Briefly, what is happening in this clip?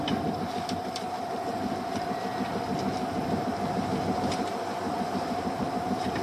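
Small fishing boat's engine running steadily at idle, with a constant whine over it and a few light knocks and rattles as a lobster pot is handled at the gunwale.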